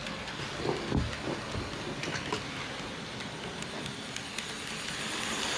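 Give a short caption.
HO gauge model train, an EF81 electric locomotive hauling coaches, running on sectional track.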